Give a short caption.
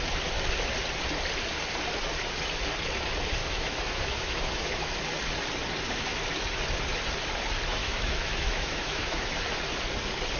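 Small garden waterfall splashing steadily into a koi pond, a continuous rush of falling water.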